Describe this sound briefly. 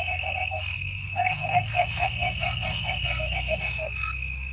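Night chorus of frogs trilling in fast pulses, breaking off briefly a few times, over a steady high-pitched chirring of crickets.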